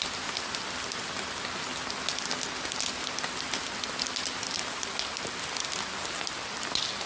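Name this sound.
ambience track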